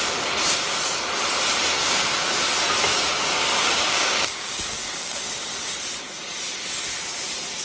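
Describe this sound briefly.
Oxy-fuel cutting torch hissing steadily as it burns through the steel of a railroad rail.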